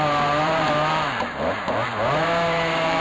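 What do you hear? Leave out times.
Two-stroke chainsaw cutting into a squared log at high revs, its pitch dropping again and again as the chain loads up in the wood and picking back up between cuts.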